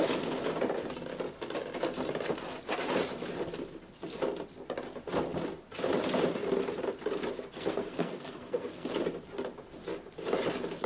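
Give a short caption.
Hollow plastic ball-pit balls clattering and rattling against each other and the plastic tub, an irregular run of small knocks and clicks, as Havanese puppies scramble through them.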